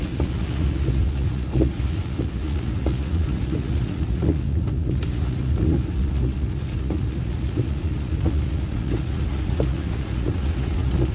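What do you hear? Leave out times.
Heavy rain hitting a moving car's roof and windshield, heard from inside the cabin as a dense spatter of drops over steady low road and engine noise.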